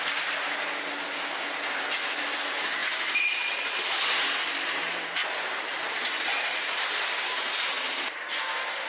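Steady industrial din in a steel-ball factory: dense metallic clatter and rattling over machine noise, with a faint low hum that drops out about halfway through.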